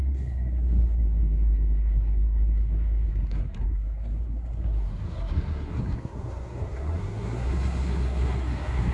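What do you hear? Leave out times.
A motor vehicle's engine running while driving, its pitch rising and falling a few times.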